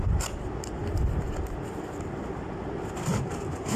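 Handling of a cardboard tripod box as its end is opened and the tripod in a black pouch is slid out: cardboard and fabric rubbing and scraping, with a few sharp scrapes, the loudest near the end.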